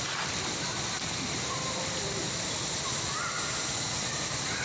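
Forest background: a steady high hiss with a few faint, short calls, and a brief rustle near the start.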